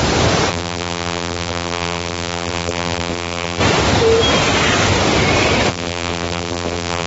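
Steady rushing outdoor noise with a few faint, high bird chirps scattered through it, and one short low tone about halfway.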